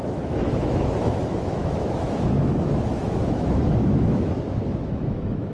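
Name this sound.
wind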